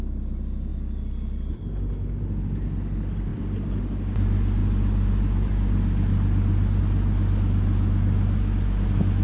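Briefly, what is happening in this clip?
The boat's single inboard diesel engine running steadily with a low rumble as the Albin 28TE moves through calm water.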